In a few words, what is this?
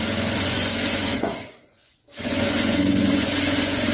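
sewing machine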